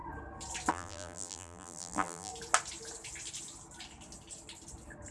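Water pouring from an upturned plastic bottle onto a person's head and splashing down, starting about half a second in, with a few sharper splashes along the way.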